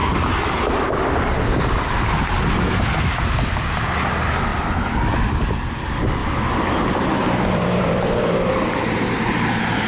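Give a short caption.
Street traffic: car engines and tyres going by on the road, with a steady low engine hum and slow swells as vehicles pass.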